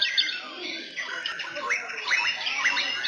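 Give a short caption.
Several caged white-rumped shamas (murai batu) singing at once: a dense, continuous tangle of overlapping quick whistles, chirps and notes that glide up and down.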